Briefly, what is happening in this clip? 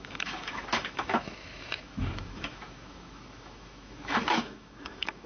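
Scattered light clicks and taps of hard plastic being handled, as fingers move the power cable and grey plastic parts of a Dyson vacuum's opened cord-rewind housing.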